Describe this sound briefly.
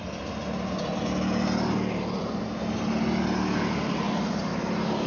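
Racing go-kart engines revving hard as karts lap past, the whine rising and falling in pitch with each pass.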